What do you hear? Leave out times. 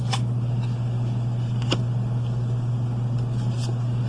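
Tarot cards being dealt onto a cloth-covered table: a handful of light, separate taps and flicks as each card is laid down, over a steady low hum.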